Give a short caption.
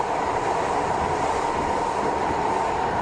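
Yokohama Municipal Subway Type 10000 train running, its Mitsubishi IGBT-VVVF inverter and linear motors giving a steady high whine over the wheel and running noise.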